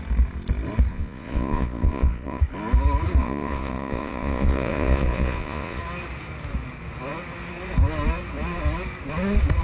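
Motocross bike engine revving up and down as the throttle opens and closes, heard on board, with short low thumps and buffeting on the microphone.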